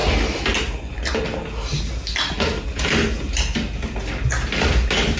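Eating by hand: irregular soft clicks and smacks from chewing and from fingers picking food off steel platters.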